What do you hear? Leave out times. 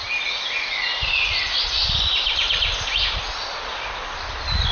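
Several songbirds singing and chirping in a busy chorus of short calls and trills, over a steady outdoor hiss, with irregular low rumbles of wind on the microphone.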